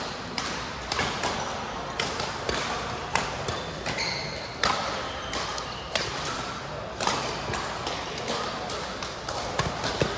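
Badminton rackets smacking a shuttlecock over and over during rallies, sharp hits coming every half second to a second, ringing in a large hall.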